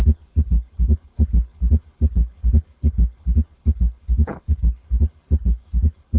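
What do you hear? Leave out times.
A child's heart heard through a stethoscope in quadruple rhythm: all four heart sounds, S1, S2, S3 and S4, in each cycle, as a steady run of low, dull thuds.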